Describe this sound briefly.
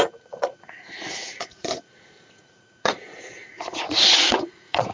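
Handling noise: scattered knocks and clicks as things are moved about on a tabletop.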